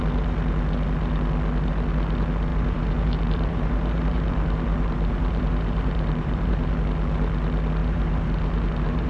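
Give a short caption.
Paramotor's propeller engine running at a steady speed, an even drone that does not rise or fall.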